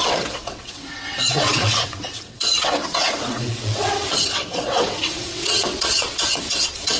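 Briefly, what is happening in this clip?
A cooking utensil stirring a pan of simmering plum pickle (plums in vinegar and sugar), with irregular scrapes and knocks against the pan over a low sizzle.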